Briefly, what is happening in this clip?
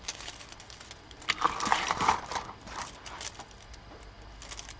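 Handling noise close to the microphone.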